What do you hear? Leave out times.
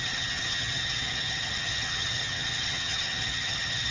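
CNC-converted benchtop milling machine running on its final pass.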